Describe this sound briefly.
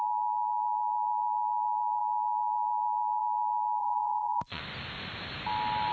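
Emergency Alert System Required Monthly Test broadcast.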